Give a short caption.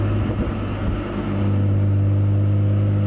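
BMW 135i (E82) turbocharged straight-six heard at the tailpipes through its BMW Performance exhaust while driving.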